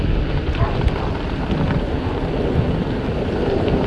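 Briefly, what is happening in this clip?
Wind buffeting the microphone of a camera on a moving mountain bike, over the rush of its tyres on asphalt.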